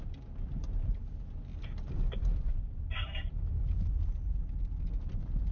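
Car's engine and road noise, a steady low rumble heard inside the cabin while driving, with light clicks and one brief higher sound about three seconds in.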